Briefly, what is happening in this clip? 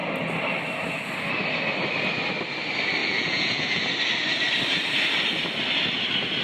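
Boeing 747 Shuttle Carrier Aircraft with a space shuttle on its back flying low overhead on its four jet engines.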